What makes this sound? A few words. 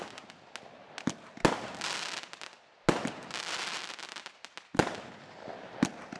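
fireworks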